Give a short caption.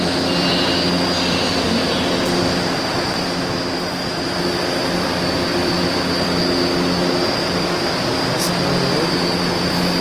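São Paulo Metro Line 1 trains at an underground platform.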